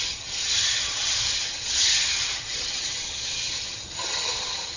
Soundscapes > Urban
Pieces of metal wrapped in plastic brushed against a concrete floor. Recorded with a Zoom h1n.